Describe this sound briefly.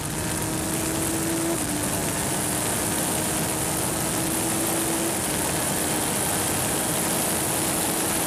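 Race car engine running hard.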